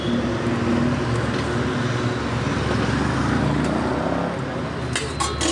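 Road traffic noise with a vehicle engine running close by, a steady low drone that shifts slightly in pitch partway through. A few sharp metal clinks near the end come from a steel serving spoon on steel pots.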